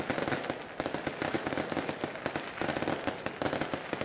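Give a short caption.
Aerial fireworks display: a continuous barrage of rapid, overlapping bangs and crackling from bursting shells and rising comets, with no pause.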